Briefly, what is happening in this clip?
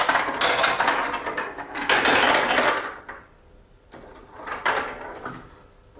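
Plastic Duplo blocks and marble-run pieces being handled and rummaged through.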